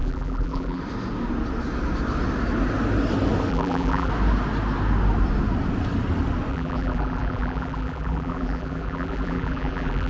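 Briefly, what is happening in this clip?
Road traffic on a town street: cars passing.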